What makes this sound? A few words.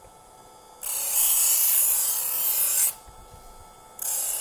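knife sharpener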